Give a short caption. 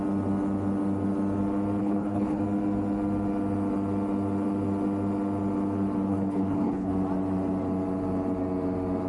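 Vittorazi Cosmos 300 two-stroke paramotor engine and propeller running steadily at cruise in flight.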